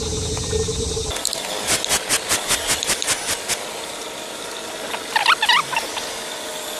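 Fast-forwarded sound of work at a hand-pump oil extractor. A steady low hum gives way to sped-up sound: a quick run of sharp clicks, a brief burst of high squeaky chirps about halfway, and another fast run of clicks near the end as the pump handle is worked.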